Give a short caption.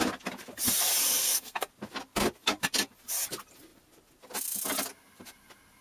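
Gyoza sizzling and hissing in a hot frying pan, with many scattered pops and crackles.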